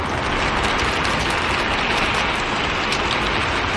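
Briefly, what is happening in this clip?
Steady, faint rain hiss with many small sharp ticks scattered through it.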